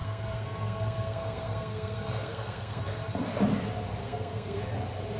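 A steady low drone with faint sustained tones above it, and a single brief thud about three seconds in.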